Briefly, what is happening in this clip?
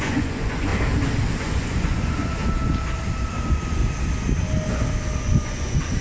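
Inside a Tokyo Metro 05 series subway train.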